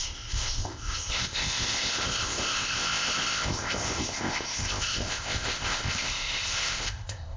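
Compressed air hissing hard from an air blow gun held down in a freshly drilled anchor hole in concrete, blowing out the drilling dust; the hiss cuts off suddenly near the end.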